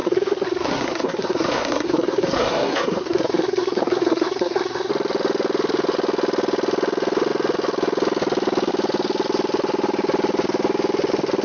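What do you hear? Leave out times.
1990 KTM LC4 600 single-cylinder four-stroke motorcycle engine running at a steady idle with its silencer removed, on its first run after at least two years unused.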